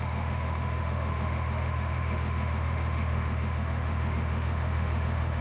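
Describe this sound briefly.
1989 Cummins 6BT 5.9-litre inline-six turbo diesel idling steadily.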